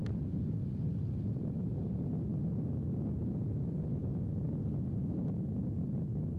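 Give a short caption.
Car engine and road noise heard from inside a moving car: a steady low rumble.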